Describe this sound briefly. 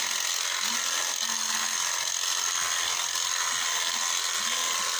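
Electric sheep-shearing handpiece running as it clips through a sheep's fleece: a steady high mechanical whine.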